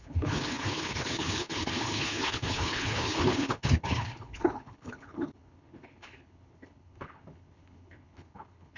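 Kitchen tap running in a steady hiss for about four seconds, then shut off. A few light clicks and knocks follow.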